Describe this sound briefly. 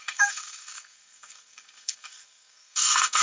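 Cordless drill/driver with a Phillips bit driving screws into the wooden frame of a Warre hive box.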